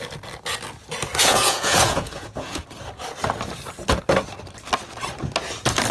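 Cardboard toy box and its plastic packaging being opened and handled: rubbing and scraping of cardboard, with a few sharp clicks and a short squeak near the end.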